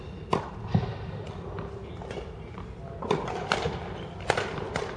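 Badminton rackets striking a shuttlecock during a rally: a string of sharp hits at irregular intervals, with a lull in the middle and a quicker run of hits in the second half.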